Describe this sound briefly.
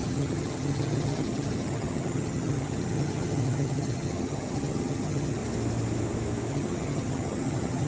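Diesel locomotive engine idling.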